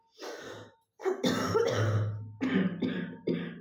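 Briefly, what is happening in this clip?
A woman coughing hard and clearing her throat with a chesty cough that brings up phlegm, in about eight bouts.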